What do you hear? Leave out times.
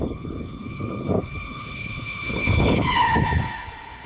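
A Multiplex FunJet Ultra 2 RC jet's high-revving electric motor and propeller whine as it makes a fast low pass.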